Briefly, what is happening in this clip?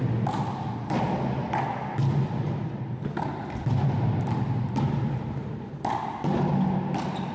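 Handball rally.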